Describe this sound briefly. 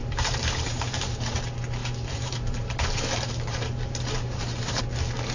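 Trading-card packaging being handled: crinkling wrapper and scattered small clicks and taps, over a low steady hum.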